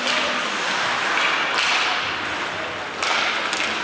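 A few sharp thumps, one about every second and a half, over a steady loud background noise.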